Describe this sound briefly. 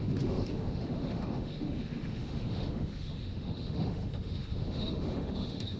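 Wind buffeting the microphone over the rumble of open-water chop against a kayak's hull, with a few sharp clicks from handling the rod and reel.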